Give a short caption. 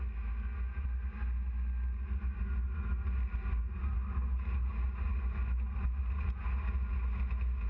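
Race truck's engine running steadily, heard from inside the cab, a loud low drone.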